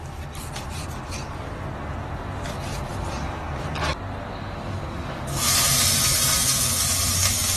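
Chicken organs sizzling in a hot skillet: a steady frying hiss that starts about two-thirds of the way in. Before it, a few faint clicks of a knife cutting the organs on a plastic cutting board.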